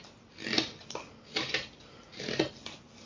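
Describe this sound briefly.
Jakt Kit KNV2 knife blade shaving a stick of dry beech wood.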